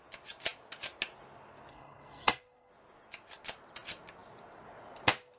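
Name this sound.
air rifle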